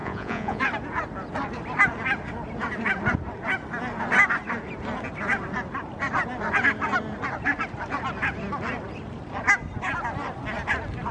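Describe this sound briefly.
Many birds calling over one another in a continuous, busy chorus of honking calls.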